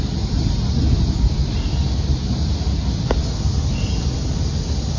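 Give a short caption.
Steady outdoor ambience: a low rumble and a faint high hiss.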